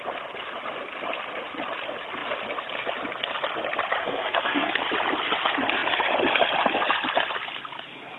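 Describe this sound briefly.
A Labrador retriever splashing through shallow water after a thrown stick.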